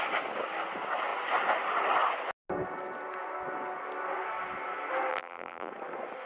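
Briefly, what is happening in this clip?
Jet engines of Alpha Jet display aircraft passing overhead in formation: a steady rushing noise that swells and fades as they pass.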